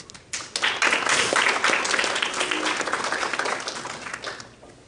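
Small audience applauding: clapping picks up about a second in and dies away near the end.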